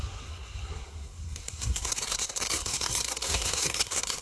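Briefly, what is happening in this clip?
Fish-shaped ground fountain firework spraying sparks with a steady hiss over an uneven low rumble.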